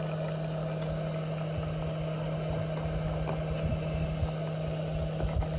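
Single-serve drip coffee maker brewing: hot water gurgling and sputtering over a steady low hum, with a brief thump near the end.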